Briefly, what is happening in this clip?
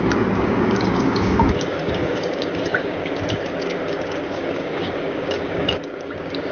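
Metal spoon stirring a cornflour-and-water slurry in a glass bowl: steady wet swishing with many light clicks of the spoon against the glass.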